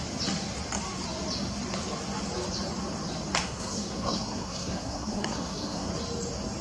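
Steady outdoor background noise with a short high chirp repeating about every second, from a small bird or insect, and a few faint sharp clicks, the loudest about three seconds in.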